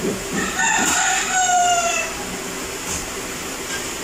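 A rooster crowing once, starting about a second in: a call of about a second and a half with a drawn-out falling note at the end.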